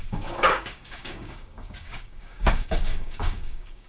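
Knocks and clunks of things being handled and moved about, a handful of sharp strikes with a faint high squeak among them.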